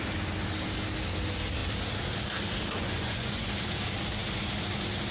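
Steady machine hum with a hiss over it, and two short clicks about two and two and a half seconds in.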